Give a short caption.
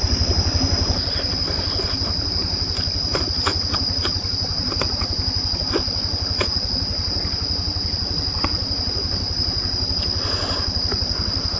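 Steady high-pitched drone of insects in the forest, with faint chewing clicks from someone eating close by and two brief hisses.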